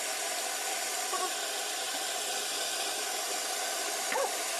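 Electric kettle heating water, giving a steady hiss.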